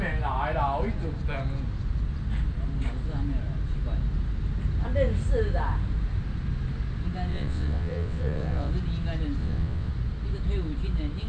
A group of old people in the chat, Traffic sound, in the Park